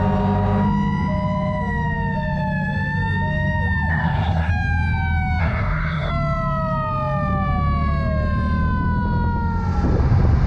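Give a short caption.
Fire trucks' mechanical sirens winding up and coasting down in long falling wails, several overlapping.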